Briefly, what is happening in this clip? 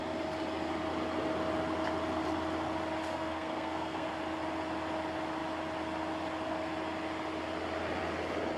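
General Electric AEC08LYL1 8000 BTU window air conditioner running steadily, a constant hum with a steady whine. Its fan motor turns on freshly replaced bearings and now sounds perfect, with none of the earlier bearing noise.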